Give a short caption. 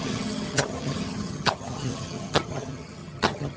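Car engines running and revving, the pitch rising and falling.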